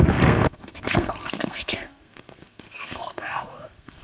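Loud rustling and thuds, with a sharp knock about a second in, then soft whispering near the end.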